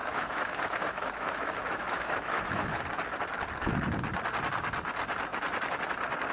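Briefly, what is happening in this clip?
Compost and fertilizer poured from a bag into a freshly dug planting hole.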